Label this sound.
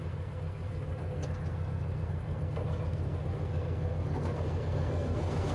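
passenger train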